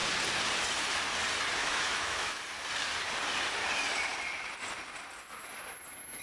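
Passenger train passing close at speed: a steady rush of wheels on rail, with a brief high wheel squeal about halfway through and a run of clicks from wheels crossing rail joints near the end.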